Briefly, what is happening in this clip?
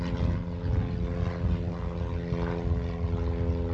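Single-engine propeller plane climbing out just after takeoff.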